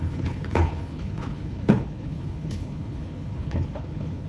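A few scattered knocks of a kitchen utensil against a mixing bowl while mashed sweet potato is scooped into brownie batter, the sharpest about two seconds in.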